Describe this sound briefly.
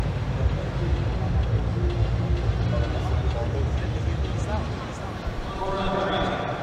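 Velodrome background sound.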